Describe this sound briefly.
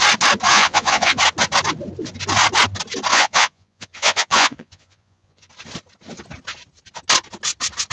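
Brisk sweeping and scraping strokes on a concrete floor as straw litter and pigeon droppings are gathered up, in bursts with a couple of short breaks. Pigeons coo softly underneath.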